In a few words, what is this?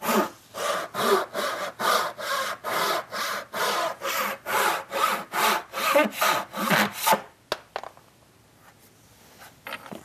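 handsaw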